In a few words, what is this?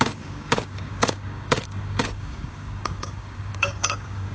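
hammer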